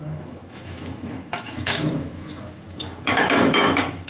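Metal clinks and clattering of a frying pan and kitchen utensils as cooking oil is added to the pan and spread around. There is a single clink about two seconds in, then a louder run of clatters near the end, closing with one sharp click.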